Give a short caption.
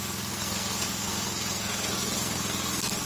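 Small engine running at a steady speed, a constant hum.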